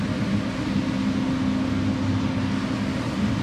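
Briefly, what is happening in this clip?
Motorized rug-cleaning machine running steadily: a motor hum under a loud, dense hiss.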